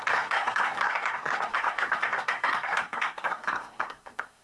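Audience applauding, the clapping thinning out and stopping near the end.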